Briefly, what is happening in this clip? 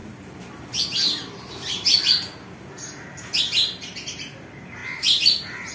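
Songbirds chirping: many short, high chirps and quick little calls that come again and again at irregular intervals, over a faint steady background.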